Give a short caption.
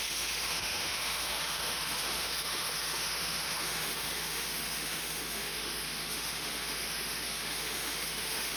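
Concrete mixer truck running, its engine humming under a steady rushing gush of wet concrete sliding down the chute into the trench.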